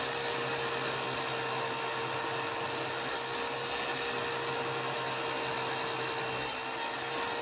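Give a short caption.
A c.1957 Bridges-Tool Power electric drill, wired straight to the mains, running with a wire cup brush in its chuck: a steady whine at full speed.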